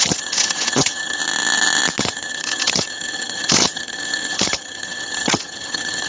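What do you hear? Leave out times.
High-voltage spark gap of an air-cored Don Smith-style resonant step-up coil running with a steady hiss and high buzz, broken by many irregular sharp snaps as sparks jump from a terminal strip to a hand-held probe.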